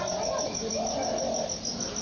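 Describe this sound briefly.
An insect chirping in a steady, rapid, high-pitched pulse, with faint distant voices underneath.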